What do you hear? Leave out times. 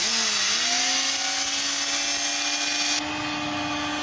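GAOCHENG GC-H82P electric planer's brushed motor starting, rising to speed and running with a steady whine.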